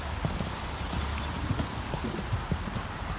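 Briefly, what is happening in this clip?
Hoofbeats of a horse cantering on a sand arena surface, heard as dull thuds in an uneven rhythm.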